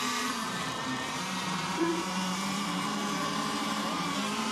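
Several radio-controlled racing boat engines running together as a high buzzing drone, their pitches sliding up and down as the boats circle before the start. A short tone sounds about two seconds in.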